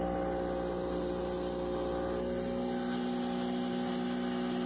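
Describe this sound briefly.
Motorboat engine running steadily under way, with rushing wind and water hiss over it.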